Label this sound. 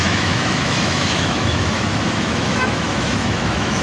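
traffic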